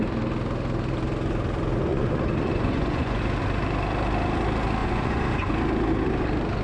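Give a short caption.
Go-kart engine running at high revs, heard from on board, the pitch rising and falling as the driver lifts off and accelerates.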